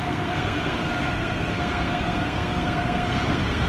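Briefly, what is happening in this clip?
Automated tunnel car wash machinery heard from inside the car: a loud, steady rumble with a constant high whine.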